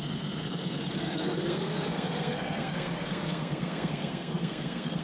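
Twin 64 mm electric ducted fans of a Freewing F-14 Tomcat RC jet whining in flight over a steady high hiss. The whine rises in pitch about a second in, holds, then drops away about two-thirds of the way through.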